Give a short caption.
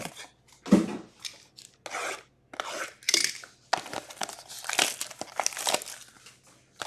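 Cardboard trading-card boxes being torn open and wrapped card packs crinkling as they are handled and stacked: irregular tearing and rustling.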